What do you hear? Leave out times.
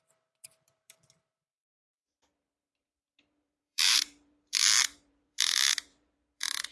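Ratcheting piston ring compressor being tightened around a piston, squeezing the rings flush before the piston goes into the bore. A few light clicks come first.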